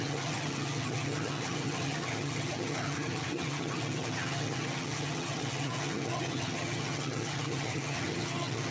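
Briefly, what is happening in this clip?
Steady low hum of aquarium equipment with continuous bubbling and trickling from an air-stone bubble column in the tank.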